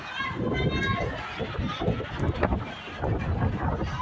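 Crowd chatter: many people talking at once, no single voice standing out, with scattered small knocks and clicks.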